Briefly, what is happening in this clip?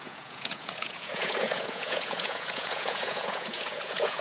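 Water splashing and sloshing as a net of fish is tipped into a pond, the fish thrashing at the surface.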